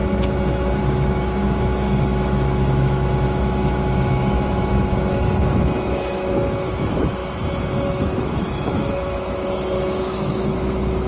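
Takeuchi TL12 compact track loader's diesel engine running at steady revs while its hydraulic loader arms lift the mulcher head, with a few knocks about halfway through.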